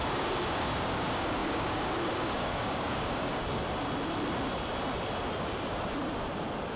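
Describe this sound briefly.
Loud, steady wind rush over the microphone of a camera riding on a Skyfun foam RC plane, with its electric motor and propeller running under it as a thin steady whine.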